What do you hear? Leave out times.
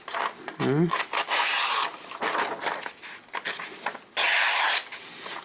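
Andre De Villiers Pitboss 1 flipper knife's blade slicing through a sheet of paper in a sharpness test.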